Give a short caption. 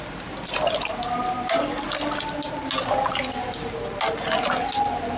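Water sloshing and dripping in a metal pot as papaya flowers and turkey berries are stirred in it, with short gurgling blips and a dozen or so sharp clicks scattered through.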